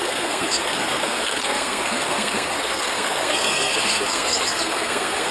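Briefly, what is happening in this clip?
Shallow trout creek running over riffles: a steady rush of water with no break.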